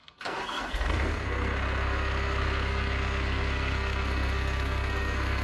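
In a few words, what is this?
skid steer engine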